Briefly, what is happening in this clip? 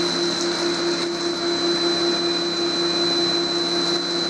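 Fermat WRF 130 CNC horizontal boring mill rigid-tapping an M36x4 thread with through-spindle coolant: a loud, steady machine noise and coolant spray hiss, with a constant high whine.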